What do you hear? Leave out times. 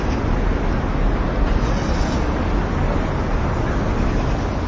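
Steady ambient rumble with a hiss on top, heaviest low down and without any tune or voice.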